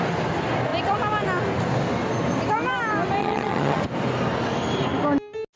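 Voices in short bursts of talk over a steady, loud din of crowd and mall background noise; the sound cuts off abruptly near the end.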